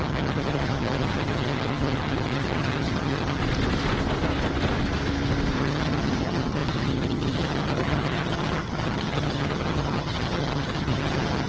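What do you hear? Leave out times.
Motorcycle engine droning at highway speed, about 100 km/h, its pitch shifting a little now and then, under heavy wind rush on the microphone.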